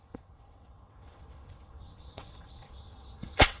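A golf chip shot off a turf hitting mat: one sharp, loud click about three and a half seconds in, with a couple of faint taps before it over quiet outdoor background.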